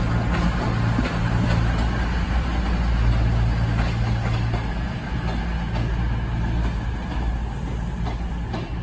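Diesel multiple-unit train, an Avanti West Coast Class 221 Voyager, its underfloor diesel engines running with a steady low drone as it pulls away, fading slightly over the last few seconds.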